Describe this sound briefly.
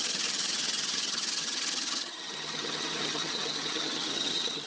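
Converted single-cylinder four-stroke steam engine running under generator load, with its exhaust steam hissing loudly out of an open discharge pipe.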